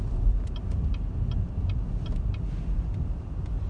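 Low road and drivetrain rumble heard inside a 2018 Cadillac CT6's cabin while it is driving, with a run of light, faint ticks a couple of times a second.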